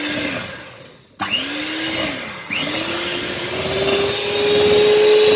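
Electric hand mixer beating eggs and sugar in a glass bowl. Its motor whine winds down and stops about half a second in, starts again, dips once more, then rises steadily in pitch and gets louder as it speeds up.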